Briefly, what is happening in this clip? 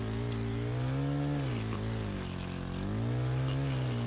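Gas-powered stick edger running.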